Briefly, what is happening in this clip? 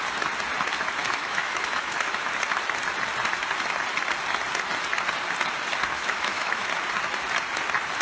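Concert audience applauding steadily, many hands clapping together.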